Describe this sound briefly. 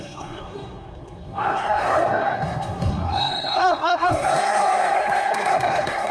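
Volleyball rally in an echoing gym: sharp thuds of the ball being struck.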